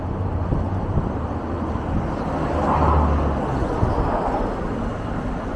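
Street ambience with a steady hum of traffic, and a vehicle passing that swells about two and a half seconds in and then fades.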